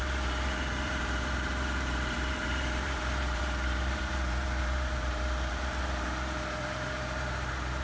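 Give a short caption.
Kubota diesel tractor engine running steadily, driving a PTO-powered Dayton 15 kW generator that is carrying a whole house's electrical load. A constant deep engine rumble sits under a steady high whine.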